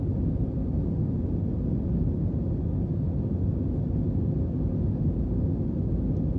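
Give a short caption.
Airbus A321 cabin noise in flight: a steady low rumble of engines and rushing air heard from a seat over the wing.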